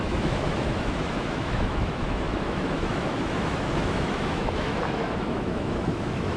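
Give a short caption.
Surf of a rough sea breaking on the shore, a steady rushing, with wind buffeting the microphone.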